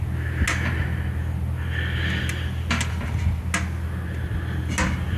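A wood-fired welded-steel smoker heating up on its first burn: about four sharp ticks and pops, spaced a second or so apart, over a steady low hum.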